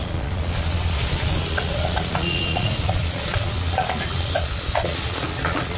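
Chopped onion dropping into hot oil and ghee in a kadai and sizzling, the hiss swelling about a second in. Taps and scrapes of a wooden spatula stir it, over a steady low hum.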